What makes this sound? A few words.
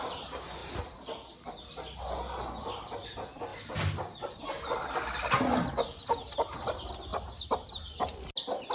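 chicks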